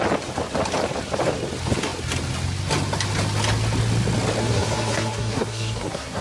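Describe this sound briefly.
Dune buggy engine running under way, its pitch climbing several times as it revs up, over rough jolting knocks from the ride.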